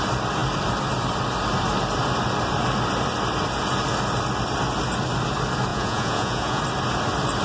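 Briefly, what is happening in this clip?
Steady engine and machinery noise with a low hum: a Massey Ferguson 850 combine harvester's diesel engine running while it harvests soybeans, heard from inside a vehicle.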